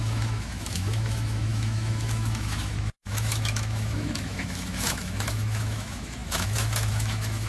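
Thin bamboo strips rustling, scraping and clicking against one another as they are threaded by hand through a bamboo basket being woven, with a low hum coming and going underneath. The sound breaks off briefly about two and a half seconds in.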